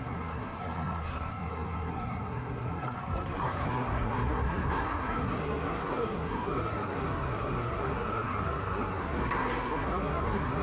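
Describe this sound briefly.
Front-loader garbage truck emptying a dumpster: the diesel engine runs up under load while the hydraulic forks lift the dumpster over the cab, with a steady whine and a few sharp metal bangs.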